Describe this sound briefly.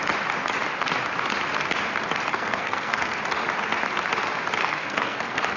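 Audience applauding: many hands clapping in a dense, even patter at a steady level.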